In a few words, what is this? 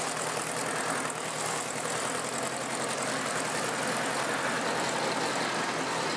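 engine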